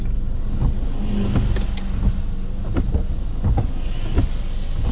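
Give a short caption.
Car engine idling in stopped traffic, heard from inside the cabin, with scattered light ticks.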